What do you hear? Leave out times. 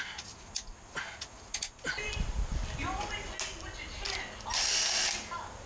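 Cordless ratchet spinning the connecting-rod cap nuts off an engine block after they have been broken loose half a turn by hand, in five short whirring runs.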